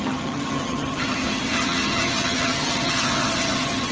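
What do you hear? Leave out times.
Sawmill machinery running with a steady hum.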